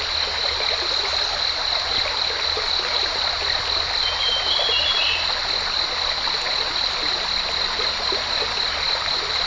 中路坑溪, 埔里鎮桃米里 - Streams and birdsong
Streams and birdsong, The sound of water streams, Cicadas cry
Puli Township, Nantou County, Taiwan, 12 June